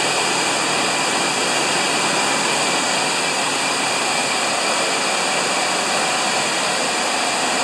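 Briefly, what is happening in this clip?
GM pickup truck's Vortec engine idling steadily, shortly after its first start following months of storage.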